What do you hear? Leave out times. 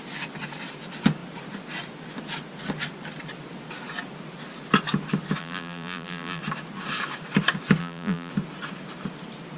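A cloth rubbing and scraping over the bare sheet-steel tray of an old tin tool box, with irregular light clicks and taps as the metal tray is handled and turned.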